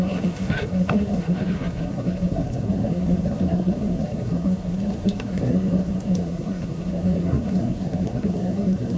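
Wood fire burning in a barrel stove: a steady low hum with a few scattered sharp crackles.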